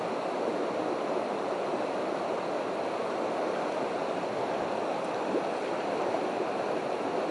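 Shallow mountain stream running over rocks and gravel, a steady rushing of water.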